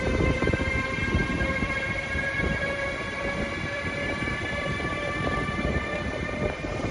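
Siemens Vectron electric locomotive accelerating away: a whine in several tones rises slowly in pitch over a low rumble from the running gear.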